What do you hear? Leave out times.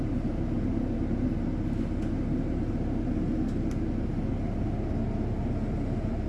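Steady low rumble of engine and road noise heard from inside a moving London double-decker bus.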